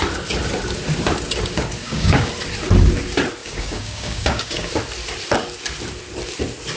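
Irregular footsteps and rustling handling noise, with one heavy thump about three seconds in.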